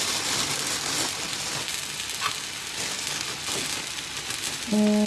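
Rice, onions and nuts frying in oil in a pan, a steady sizzle. About four and a half seconds in, a short crackle and a voice start.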